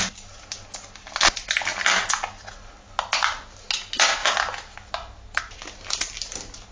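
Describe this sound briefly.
Kinder Joy egg being opened by hand: its thin plastic shell and foil seal crackle and crinkle as the halves are pulled apart and the seal is peeled off. There are a string of sharp crackles.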